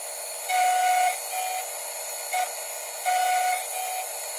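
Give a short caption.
Milling machine end mill cutting an aluminium Honda CB450 crankcase, the footage sped up: a steady high hiss and whine.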